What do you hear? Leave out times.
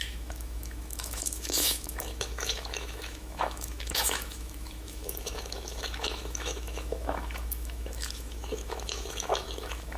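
Close-miked eating: chewing and wet, sticky mouth sounds from a mouthful of saucy noodles slurped off a fork.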